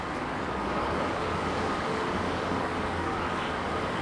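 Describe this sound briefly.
City street ambience: steady traffic noise with a low engine hum underneath.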